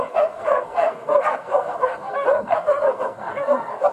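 A pack of boar-hunting dogs barking and yelping, several at once, in quick overlapping calls a few times a second.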